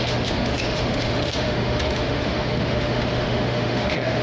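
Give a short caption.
Aluminum foil crinkling in short irregular clicks as it is folded and pressed around the edge of a metal plaque, over a steady low electrical hum.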